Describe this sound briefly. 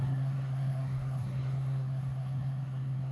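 Diesel engine of a tracked rice combine harvester running steadily under load as it harvests, with a thin high whine over the machine noise.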